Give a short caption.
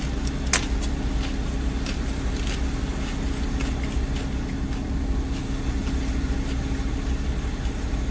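Steady low rumble and hum of a car idling, heard inside the cabin.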